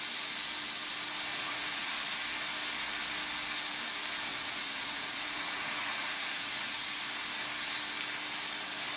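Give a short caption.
TIG welding arc burning steadily while a surfacing bead is laid: a smooth, even hiss with a low steady hum under it.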